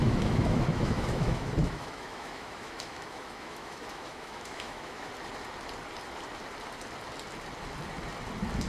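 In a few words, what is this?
thunderstorm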